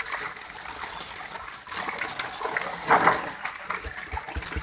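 Water gushing and splashing as fish are scooped from a pond with a plastic basket and tipped into a shallow metal tray, in several surges, the loudest about two and a half seconds in.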